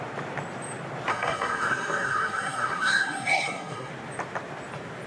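Miniature railway passenger coaches rolling past, their wheels clicking over rail joints, then fading away. About half a second in, a steam whistle sounds a steady two-note chord for about two seconds, ending in a brief higher note.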